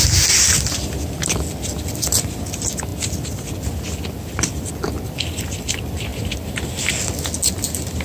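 Cat licking paste from a squeeze-tube cat treat held in a hand: soft, scattered small wet clicks of the tongue and mouth, over a low rumble of handling noise.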